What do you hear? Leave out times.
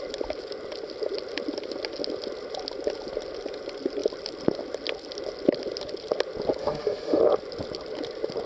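Underwater ambience heard through a submerged camera: a steady hiss scattered with fine crackling clicks.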